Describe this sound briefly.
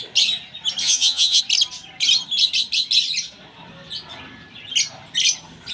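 Caged lovebirds chirping.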